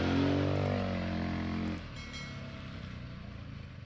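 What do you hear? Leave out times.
A vehicle engine running.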